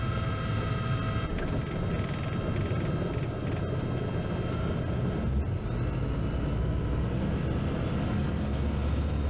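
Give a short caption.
Propeller engine of a light aircraft, the Atec 321 Faeta's Rotax 912, running steadily as heard inside the cockpit while the plane rolls along the runway.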